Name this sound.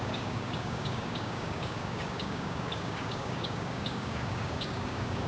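bird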